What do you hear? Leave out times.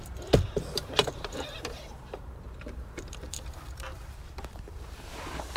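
Handling gear at an open pickup truck cab.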